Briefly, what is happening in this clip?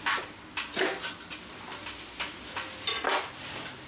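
Dishes clinking: a string of sharp clinks and knocks, a few with a short ring.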